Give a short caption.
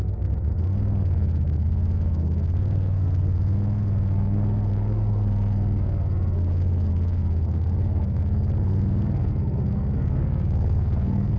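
Side-by-side UTV engine and drivetrain running at low trail speed, heard from inside the cab.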